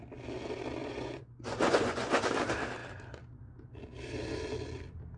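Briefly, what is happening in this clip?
Paper fast-food soda cup being handled and drunk from, in several noisy bursts of rattling and slurping.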